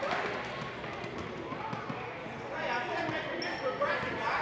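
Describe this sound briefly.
Basketball bouncing on a hardwood gym court, with players' and spectators' voices throughout and the echo of a large gym.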